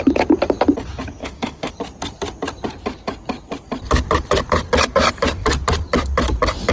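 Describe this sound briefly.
A metal spoon beating thin batter in an enamel pot.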